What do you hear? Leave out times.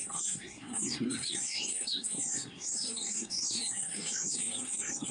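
A flock of house sparrows chirping, many short overlapping chirps with no break.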